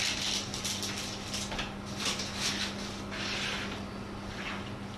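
Hands working flour into a soft margarine-and-yogurt dough in a plastic bowl: faint, irregular rustling strokes, over a low steady hum.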